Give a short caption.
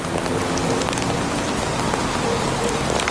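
Steady rain falling, with scattered sharp drips and ticks.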